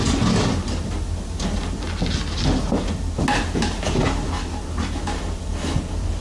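Maine Coon kittens playing: scattered light scrapes and clicks of claws on a plastic pet carrier and the floor, with one sharper click about three and a half seconds in.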